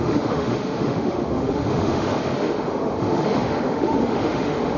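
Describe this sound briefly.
Double-stack intermodal container cars of a freight train rolling past at speed: a steady rumble of steel wheels on rail with clickety-clack over the rail joints.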